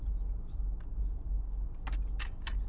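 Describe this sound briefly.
Sharp clicks and taps of plastic wiring plugs being handled and pushed onto an ignition control module in a GM HEI distributor.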